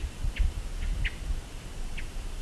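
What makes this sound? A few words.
animal call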